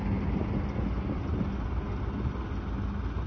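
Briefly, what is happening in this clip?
Diesel shunting locomotive's engine running steadily as it moves off with a rake of wagons.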